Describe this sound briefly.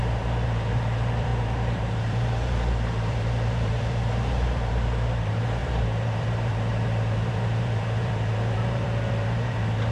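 CAT 302.7D mini excavator's diesel engine running steadily, with a few sharp knocks from the machine working.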